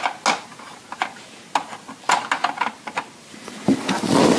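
Light, irregular clicks and taps of small plastic toys being handled, with rustling handling noise near the end.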